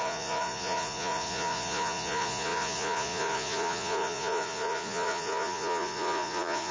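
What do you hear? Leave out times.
CNC sink polishing machine's spinning abrasive wheel working against the side wall of a stainless steel sink bowl.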